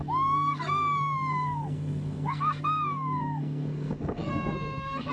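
A dog whining in three long, high, wavering cries over the steady hum of the boat's motor. About four seconds in, the motor's hum gives way to a rougher, noisier rumble.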